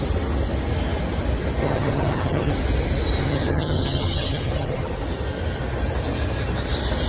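Intermodal freight train's cars rolling past: a steady rumble of steel wheels on rail, with a high squeal of the wheels that swells about a third of the way in and again near the end.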